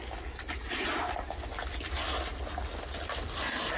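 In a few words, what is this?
mixing by hand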